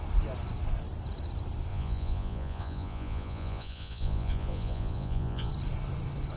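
Retriever handler's whistle: one sharp, high blast about halfway through, the single-blast sit whistle that stops a dog running a blind retrieve so it can be handled.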